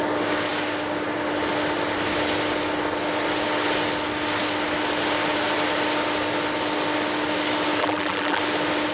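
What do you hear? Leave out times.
John Deere 7930 tractor's six-cylinder diesel engine running steadily under load while pulling a power harrow, with a steady engine tone.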